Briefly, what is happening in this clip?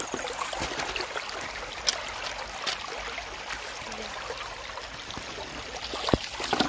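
Shallow river water flowing and trickling steadily, with a few sharp knocks and clatters of bamboo sticks being handled and dropped into a plastic tub.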